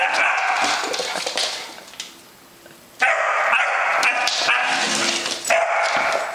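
Basset hound puppy barking and yipping in high-pitched bouts at a round metal tin, treating it as a threat. It pauses about one and a half seconds in, starts again about a second later, and trails off near the end.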